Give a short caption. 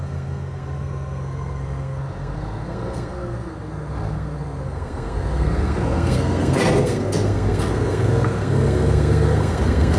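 Heavy Caterpillar wheel loaders' diesel engines running while their steel arm attachments push against a marble column.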